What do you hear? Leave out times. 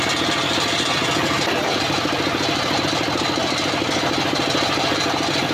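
The engine of a homemade circular saw bench running steadily, with the spinning blade ripping lengthwise through timber to cut rafters.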